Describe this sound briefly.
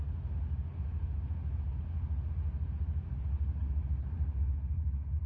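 Steady low rumble of a moving vehicle.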